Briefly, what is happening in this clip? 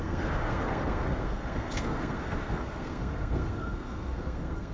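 Wind buffeting the microphone of a chest-mounted camera on a moving electric bike, over road and city traffic noise, with a few light clicks.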